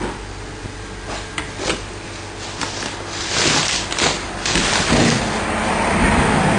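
Clicks of switches being worked on a handheld remote control, then handling and rubbing noises with a loud knock about four and a half seconds in, and a steady low hum that comes in about five and a half seconds in.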